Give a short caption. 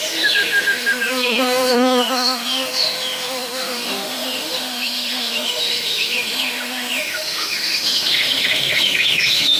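Birds chirping and trilling high up in the tree canopy.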